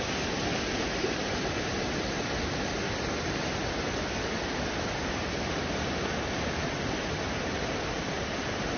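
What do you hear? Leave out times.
Fast-flowing creek in high water rushing over rocks and down small cascades: a steady, full rush of white water.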